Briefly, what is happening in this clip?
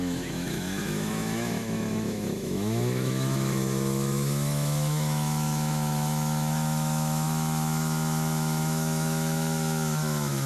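Two-stroke chainsaw running at full throttle in long steady stretches.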